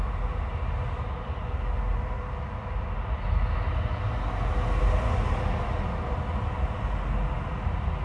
bridge over Frankenschnellweg, Nürnberg/Muggenhof
Nuremberg, Germany